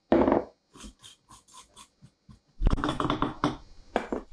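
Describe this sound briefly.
Liquid glaze being poured back through a metal funnel into a plastic bottle, gurgling in short bursts, with clicks and knocks from handling the funnel and a plastic tub.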